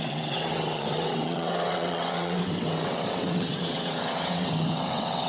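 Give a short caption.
Case IH Puma 180 tractor's turbocharged six-cylinder diesel, straight-piped straight off the turbo, running loud. It fades somewhat as the tractor pulls away.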